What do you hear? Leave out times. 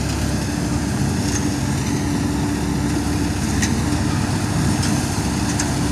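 Wheat threshing machine running steadily: a constant low rumble with an even hum as it takes in wheat sheaves.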